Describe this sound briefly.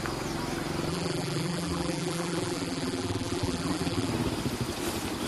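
Motorcycle engine running as the bike rides slowly along a dirt track toward the listener, growing gradually louder as it comes closer.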